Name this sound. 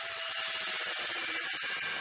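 angle grinder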